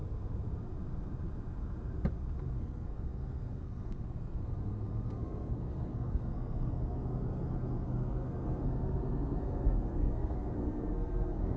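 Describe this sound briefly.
Road and engine noise of a moving vehicle heard from inside the cabin: a steady low rumble with an engine hum that shifts in pitch now and then.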